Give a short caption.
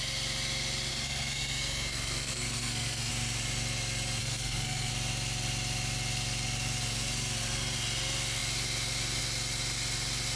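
Partner hydraulic power unit's engine running steadily.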